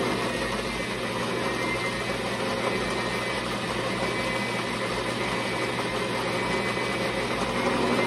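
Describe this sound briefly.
Metal lathe running steadily with an even motor-and-gear hum, its tool rough-turning an aluminum workpiece held in a collet.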